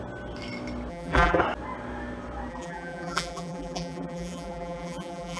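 Glass tableware knocking on a hard table: one loud clunk with a brief ring about a second in, then a few light clinks of glass and cutlery.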